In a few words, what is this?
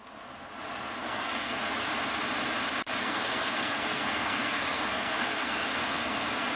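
car blower fan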